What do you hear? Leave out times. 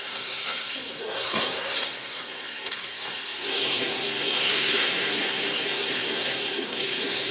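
Double-wire fully automatic chain link fence machine running with a steady motor hum and metallic clicking and clatter as it weaves the wire.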